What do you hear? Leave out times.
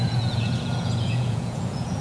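Eastern wild turkeys calling, with scattered songbird chirps over a steady low rumble.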